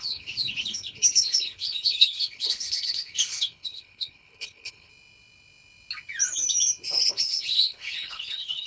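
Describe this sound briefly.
Budgerigars chattering and warbling: continuous twittering with rising-and-falling whistled chirps.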